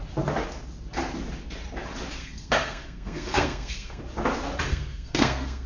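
Long-handled floor squeegee dragged in repeated strokes over a wet tiled floor, swishing and scraping water toward the drain, about one stroke a second.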